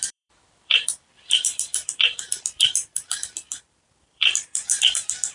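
Baby Alive Snackin Sara doll's motorized mouth clicking as it chews a play breadstick, in quick clusters of sharp clicks about once or twice a second with short pauses.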